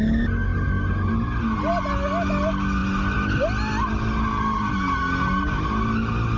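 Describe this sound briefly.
2017 Nissan 370Z's V6 engine revving up and down in repeated pulls while its tyres skid and squeal through drifts, heard from inside the cabin.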